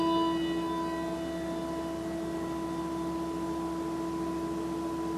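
A bell ringing on after a single strike, holding one clear steady tone while its higher overtones die away within the first couple of seconds. It is the memorial bell rung once after each name of the dead is read.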